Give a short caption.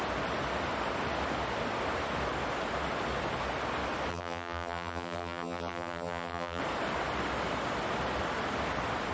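Steady rush of a mountain stream flowing over rocks, an even wash of water noise without a break.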